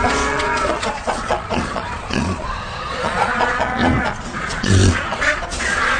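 Barnyard animal calls: a drawn-out pitched call at the start, then short scattered calls, and a loud low call about four and a half seconds in.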